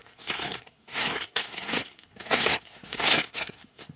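Thin Bible pages being leafed through, a series of about six short paper rustles.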